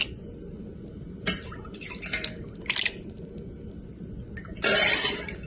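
Brine sloshing and splashing in a pot as a netted boneless turkey breast is pushed down into it to soak: a few short splashes, with a louder one about four and a half seconds in.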